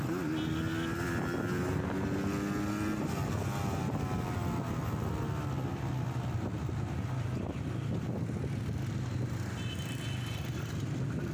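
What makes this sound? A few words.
motorcycle engine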